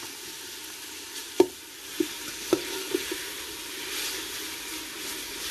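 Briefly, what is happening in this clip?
Pork cubes sizzling in hot olive oil in an enamel pot, stirred with a metal slotted spoon that knocks and scrapes against the pot several times while the meat is seared.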